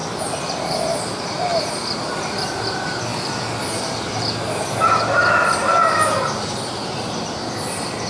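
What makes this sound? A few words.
rooster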